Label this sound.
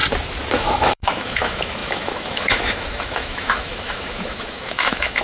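animal call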